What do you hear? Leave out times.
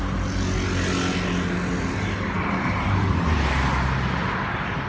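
Road traffic on a multi-lane street: a steady wash of vehicles going by.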